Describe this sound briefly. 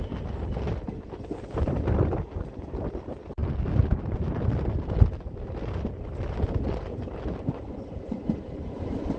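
DEMU (diesel-electric multiple unit) passenger train running at speed, heard from inside the coach by an open window.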